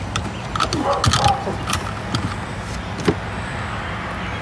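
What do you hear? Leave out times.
Golf cart seat belt being pulled across and buckled.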